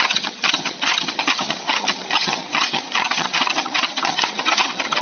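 A rapid, irregular clatter of many sharp knocks and clicks, without pause.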